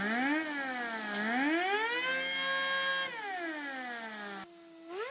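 Lego vacuum-driven turbine whining at high speed, its pitch rising and falling twice as its speed changes, then holding steady. After a sudden break near the end, it spins up quickly to a higher steady whine.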